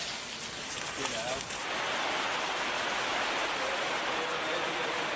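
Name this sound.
flowing water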